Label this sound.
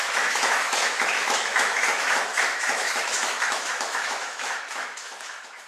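audience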